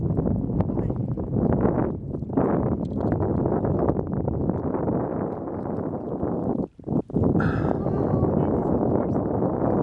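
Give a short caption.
Wind buffeting the camera microphone.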